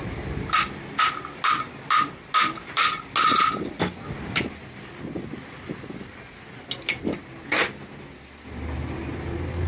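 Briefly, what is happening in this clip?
Hammer blows on a steel crankshaft assembly held in a lathe chuck.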